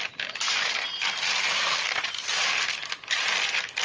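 A heap of small hard plastic toy pieces clattering as hands sweep and shuffle them across a cutting mat. The clatter comes in several long surges with brief pauses between.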